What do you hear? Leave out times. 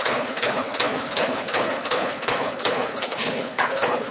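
Mechanical CNC turret punch press punching thin stainless steel plate at high speed.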